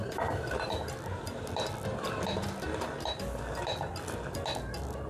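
A wooden spatula knocking against a glass bowl: about eight sharp, ringing clinks at uneven intervals as dry tapioca pearls are scraped out of the bowl into a pot of boiling water.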